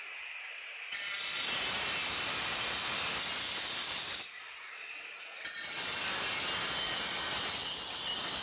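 Electric angle grinder cutting into a ceramic floor tile. The motor runs with a lighter whine at first, then the loud cutting noise starts a little over half a second in, breaks off for about a second near the middle, and resumes until the end.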